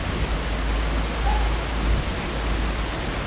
Pontinha, Portugal - Thunderstorm in a street alley
Recorded in a H6 Zoom recorder
NTG-3 Rhode mic with rhode suspension and windshield.
The end of a passing thunderstorm in an alley on the suburbs of Lisbon